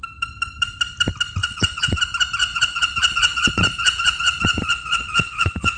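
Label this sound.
honey buzzard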